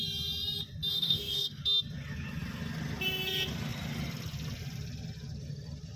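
Car being driven on a wet road, heard from inside the cabin: a steady low rumble of engine and tyres, with a short car-horn toot about three seconds in. A high, steady tone sounds over the first two seconds, breaking off a few times before it stops.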